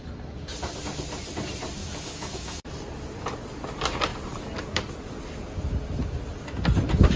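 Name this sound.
paper bag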